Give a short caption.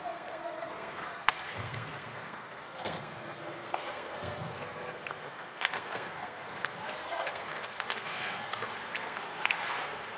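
On-ice sound of an ice hockey game: skates scraping the ice, sharp knocks of sticks, puck and boards coming at irregular intervals, and players' shouts.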